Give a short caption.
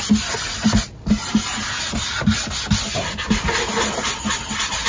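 A dye-soaked pad rubbing and wiping over a guitar's bare wooden top, a steady scrubbing noise with a few brief breaks.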